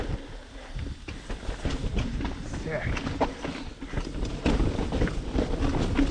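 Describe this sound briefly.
Commencal Meta HT hardtail mountain bike ridden fast down rocky dirt singletrack: tyres rolling and crunching over dirt and rock, with constant clattering knocks from the chain and frame over the rough ground.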